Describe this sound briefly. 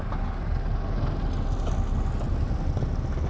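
A car driving, with steady low engine and road rumble.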